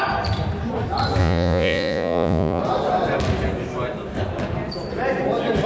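A Faustball being struck and bouncing on a sports-hall floor, with sharp impacts every second or so, under continuous indistinct players' voices echoing in the large hall.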